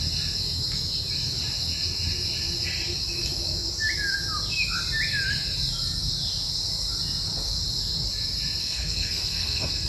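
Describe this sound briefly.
Forest ambience: a steady, high-pitched insect drone.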